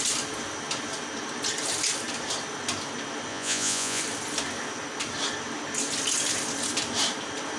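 Water trickling and draining through boiled parboiled rice in a stainless steel colander as the rice is rinsed clean, with brief splashes now and then.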